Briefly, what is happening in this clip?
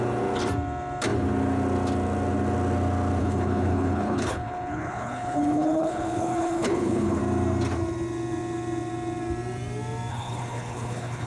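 Ransome 50P-A welding positioner's electric drive running under power: a steady motor hum broken by about five sharp clicks as it is switched.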